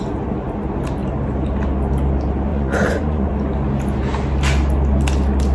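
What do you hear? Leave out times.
Cooked crab being picked apart by hand: small clicks and snaps of shell, with wet mouth sounds of sucking fingers and chewing, over a steady low hum.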